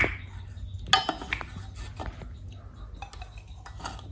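Clicks and clinks of a scoop and bottle against an open metal milk-formula tin as powder is scooped out: one sharp click about a quarter second in, the loudest, then a short clatter with a brief ring about a second in, and a few lighter taps after.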